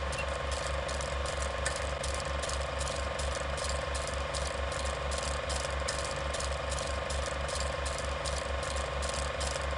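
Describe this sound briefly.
Film projector running.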